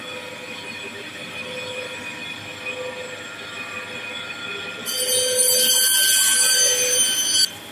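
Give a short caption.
Electric band saw running with a steady whine as its blade cuts through a large ayre catfish.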